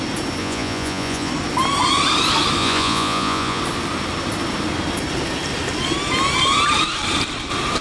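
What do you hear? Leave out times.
Killer whale calls.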